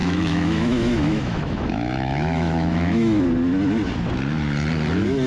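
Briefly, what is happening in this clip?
Two-stroke dirt bike engine racing hard on a dirt trail.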